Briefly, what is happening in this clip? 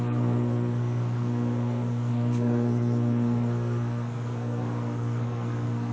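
A small engine idling steadily, a low even hum with overtones.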